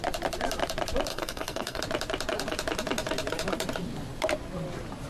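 Rapid, even clicking, about seven or eight clicks a second, from a hand-held batter dispenser as it drops a dollop of baby castella batter into each cup of a cast-iron mold in turn. The clicking stops about four seconds in, and one more click and a knock follow near the end.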